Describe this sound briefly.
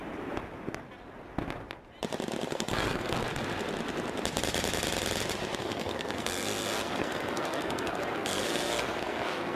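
Sustained rapid gunfire mixed with rounds exploding on target.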